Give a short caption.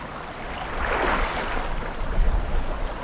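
Small sea waves washing onto a gravel beach, rising and falling in slow surges with a low rumble as each one breaks.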